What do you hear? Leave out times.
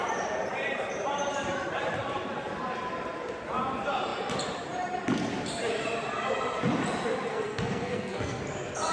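Basketballs bouncing on a hardwood gym floor, with many overlapping, indistinct voices echoing in the large hall.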